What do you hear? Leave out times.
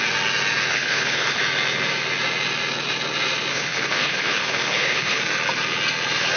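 Steady hiss of water spraying from the shower head of a portable gas water heater into a metal basin, over a constant low hum.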